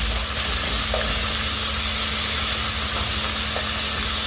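Strips of filet mignon sizzling steadily in hot margarine in a pan, with occasional light scrapes of a spatula turning them.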